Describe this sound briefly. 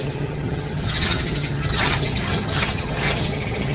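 Outdoor background sound.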